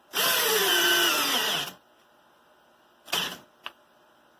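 Teccpo 12V cordless drill driving a 4-inch TimberLok screw in drill mode at speed 2. The motor runs for about a second and a half, its pitch falling steadily as it bogs down under the load, then cuts out. A brief second burst and a click come near the end.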